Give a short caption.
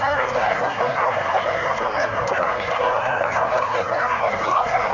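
A large pack of dogs whining and yelping all at once, a dense, steady chorus of many overlapping high-pitched cries.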